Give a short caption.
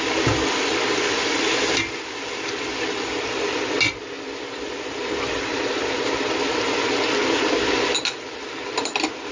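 Chicken pieces sizzling as they fry in oil in a stainless steel pot. A metal spoon stirs and turns them, scraping and knocking against the pot now and then.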